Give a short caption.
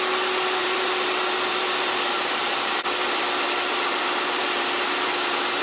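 Scattered clicks and knocks of handling.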